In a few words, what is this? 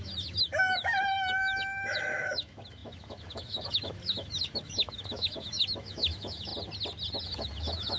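chick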